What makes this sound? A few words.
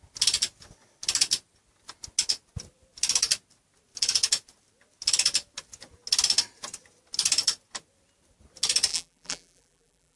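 ratchet wrench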